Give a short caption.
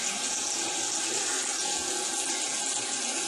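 Water running steadily from a tap into a sink.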